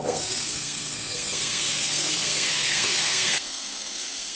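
Chopped tomatoes sizzling as they are tipped into hot oil in a frying pan: a steady hiss that drops off sharply to a softer sizzle about three and a half seconds in.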